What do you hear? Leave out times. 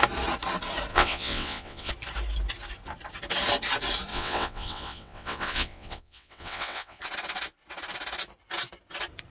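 Hands working a depron foam elevator on a wooden workbench while fitting a piano-wire stiffener: scattered clicks and handling noises.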